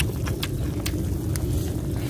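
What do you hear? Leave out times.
A person eating stewed snake meat off the bone: small clicks and smacks of biting and chewing over a steady low rumble.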